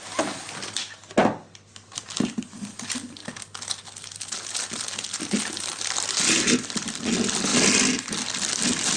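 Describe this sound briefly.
Toy packaging being handled.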